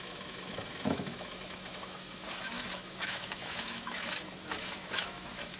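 Wooden spoon stirring and turning chopped raw cabbage in a cast-iron skillet, with leaves rustling and crunching and the spoon scraping the pan in short, irregular strokes that begin about two and a half seconds in. A soft knock comes about a second in.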